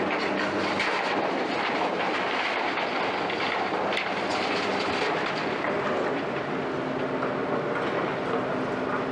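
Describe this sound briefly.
Hitachi 210 tracked excavator running, its engine holding a steady hum as the loaded bucket of concrete rubble is lifted and swung.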